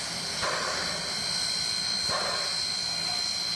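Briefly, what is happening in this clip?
NZR A class 4-6-2 steam locomotive A428 hissing steam.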